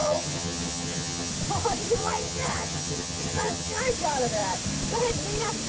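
Young children's high-pitched voices: short squeals and chatter that rise and fall in pitch, over the hiss and low hum of a worn VHS tape.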